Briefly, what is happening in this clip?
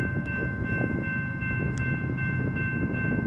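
Railroad crossing warning bell ringing steadily.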